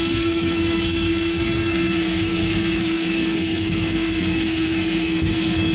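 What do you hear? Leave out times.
Electric drill on a low speed setting running a spot weld drill bit upward into a spot weld on a Mini's steel sill panel: a steady motor whine over the grinding of the bit cutting through the weld to separate the sill panels.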